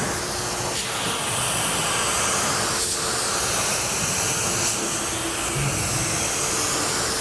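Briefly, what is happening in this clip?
Gravity-feed LVLP spray gun hissing steadily as it sprays clear coat onto a car door.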